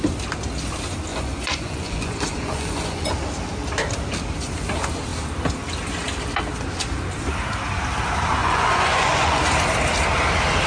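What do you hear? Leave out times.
Food-preparation clatter: scattered sharp clicks and knocks over a steady low hum.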